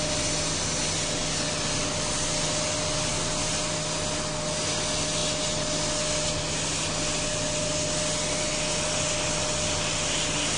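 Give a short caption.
Hot air rework station blowing a steady hiss of hot air, with a faint steady tone from its blower, as it heats the rusted area of a computer motherboard.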